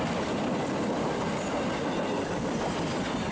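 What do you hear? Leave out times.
Freight train of loaded flatcars rolling past at close range: a steady loud noise of steel wheels on rail and rattling cars.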